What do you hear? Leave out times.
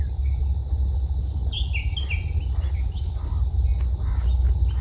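Outdoor ambience in scrub woodland: small birds chirping in short calls over a steady low rumble, with a faint steady high tone.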